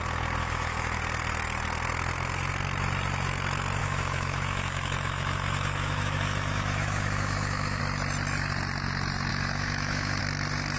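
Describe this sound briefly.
Diesel farm tractor engines running steadily under load while pulling tillage implements through the soil.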